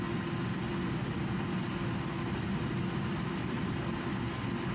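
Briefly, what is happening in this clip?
Steady rumble and hum of a forced-air heating and cooling system running, blowing through a ceiling vent.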